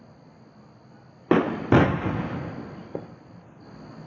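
Aerial fireworks shells bursting: two sharp booms less than half a second apart, each fading in a long rolling echo, then a small pop.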